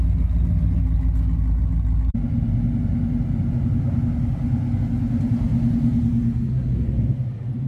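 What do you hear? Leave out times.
Classic car engines running as the cars drive slowly past, each giving a steady low engine note.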